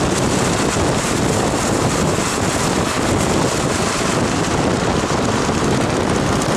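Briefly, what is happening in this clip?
Steady rush of tyres and wind from a vehicle travelling at motorway speed on a wet road, with the low engine drone of cruiser motorcycles riding alongside.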